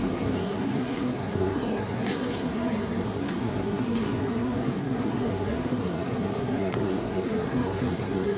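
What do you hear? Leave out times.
Steady electric hum with several constant tones from the open refrigerated display cases' fans and compressor, with a few faint clicks.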